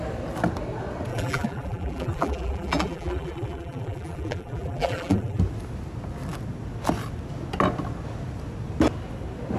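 Irregular sharp knocks of kitchen utensils, about a dozen spread over ten seconds, the loudest two in the second half, over a steady low background hum.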